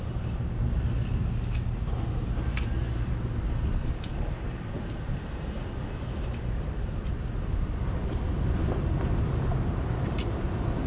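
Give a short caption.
A few sharp clicks and scrapes of a knife against rock as a fish is cut up for bait, over a steady low rumble.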